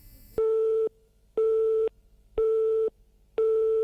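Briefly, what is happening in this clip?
Telephone busy tone recorded on an answering machine after a caller hangs up.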